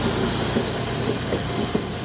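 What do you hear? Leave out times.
Italian FS two-car diesel railcar unit running past and pulling away.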